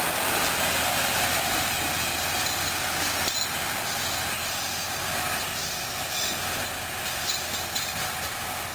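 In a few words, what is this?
railcar engine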